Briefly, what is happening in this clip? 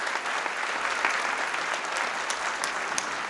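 Audience applauding steadily: a full room of hands clapping at an even level.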